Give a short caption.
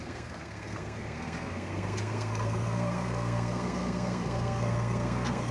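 JCB 3DX backhoe loader's diesel engine running.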